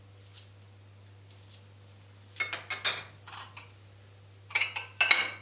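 A metal spoon clinking and clattering against a small dish as it is put down, in two quick clusters of knocks about two seconds apart, over a low steady hum.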